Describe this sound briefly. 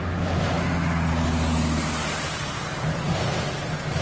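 Steady tyre, road and wind noise of a moving car heard from inside it.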